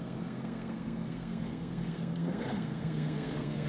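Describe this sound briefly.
Jet ski engine running.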